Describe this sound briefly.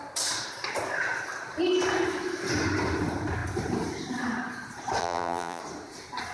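Medicine balls thudding as they are thrown and caught in an echoing gym hall.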